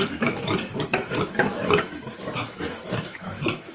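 Pigs grunting in many quick short calls, a farrowing sow and her newborn piglets.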